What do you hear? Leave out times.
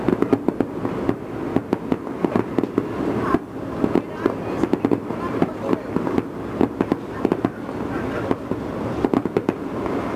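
Fireworks display: a dense, continuous crackle of rapid pops and bangs.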